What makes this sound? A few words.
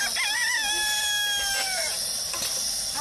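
rooster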